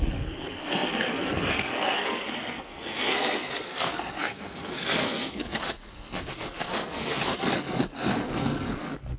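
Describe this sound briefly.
Wind rushing over the camera's microphone as a snowboard rides through deep powder, with the board hissing over the snow.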